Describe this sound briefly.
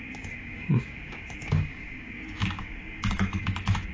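Typing on a computer keyboard.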